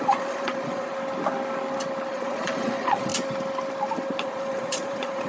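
Scattered light clicks and taps of metal forks against ceramic plates while filling tortillas with steak and vegetables, over a faint steady hum.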